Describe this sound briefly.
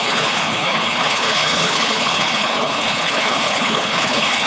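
Claas Jaguar 970 self-propelled forage harvester chopping wheat for silage, its engine and cutterhead running steadily alongside a Fendt Vario tractor hauling the silage trailer.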